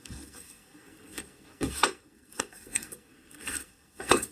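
Kitchen knife cutting bacon into small pieces on a cutting board, the blade knocking on the board in irregular strokes, the loudest near the end.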